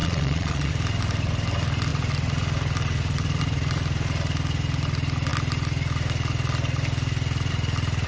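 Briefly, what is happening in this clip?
Small motorcycle engine running steadily at low speed, heard from the pillion seat, with scattered clatter from the tyres over a loose, stony track.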